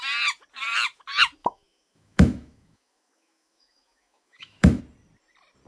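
Three heavy, booming stomps spaced a couple of seconds apart, the footsteps of an approaching T-Rex, after a few short high cries near the start.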